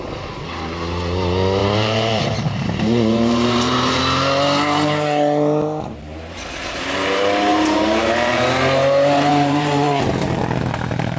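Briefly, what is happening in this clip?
Ford Fiesta rally car engine accelerating hard through the gears: the revs climb, drop at each upshift and climb again, several times over.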